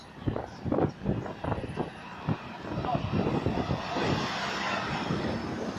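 A double-decker bus passing close by: its engine and road noise swell up in the second half, over the chatter of passers-by.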